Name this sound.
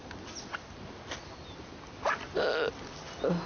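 wind and water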